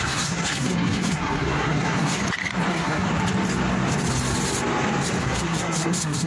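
Steady rush of water running from a hose onto a wet concrete floor, over a constant low rumble.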